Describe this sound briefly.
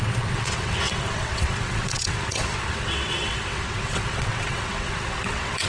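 Cardboard box being slit open and its flaps opened by hand: scattered sharp clicks and taps over a steady low hum.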